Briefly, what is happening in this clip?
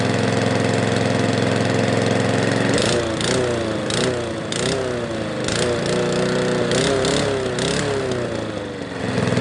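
Hyundai petrol walk-behind lawnmower engine running, mostly at a steady speed.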